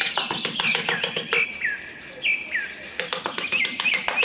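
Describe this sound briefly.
Birds chirping and singing, over a quick, dense run of scratchy strokes from a small hand trowel scraping and spreading sand.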